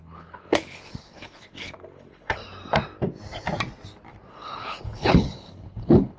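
Irregular knocks and rattles of a corded drill and bed parts being handled against a wooden bunk bed frame, the loudest a pair of knocks a little after five and six seconds in.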